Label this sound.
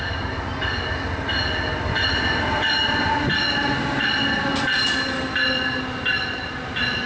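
train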